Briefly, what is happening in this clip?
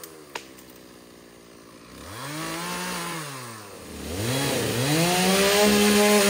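Two-stroke chainsaw revving up and falling back in a series of short cuts through saplings.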